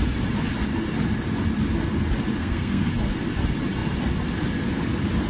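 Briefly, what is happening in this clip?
Virgin Trains Class 390 Pendolino electric train running past close by.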